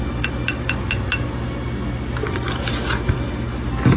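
Small hard objects being handled on a work surface: a quick run of five light clicks in the first second and a half, some light scraping around the middle, then a single dull knock near the end.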